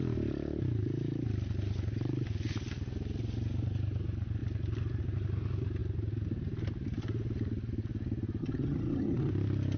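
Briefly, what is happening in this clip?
Apollo RFZ 125cc pit bike's single-cylinder four-stroke engine running while being ridden, its pitch rising and falling with the throttle, with scattered knocks and clatter.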